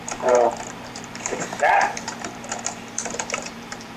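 Typing on a computer keyboard: irregular, scattered key clicks. Two brief, wordless vocal sounds break in about half a second and about two seconds in, the second louder and sharper.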